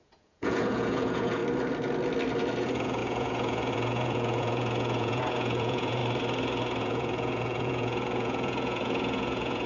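Drill press running with a 1¼-inch Forstner bit boring into a maple board: a steady motor hum with the cutting noise of the bit over it. It starts abruptly about half a second in.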